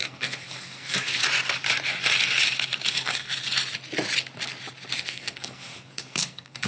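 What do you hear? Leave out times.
Corrugated paper crinkling and crackling as hands press and pleat it into a round rosette.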